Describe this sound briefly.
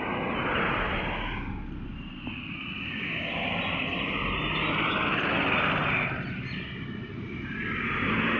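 Road traffic: vehicles passing one after another, giving three swells of tyre and engine noise that rise and fade, over a steady low rumble.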